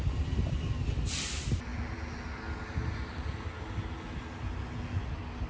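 Urban street traffic noise: a fluctuating low rumble of passing vehicles, with a short burst of hiss about one and a half seconds in.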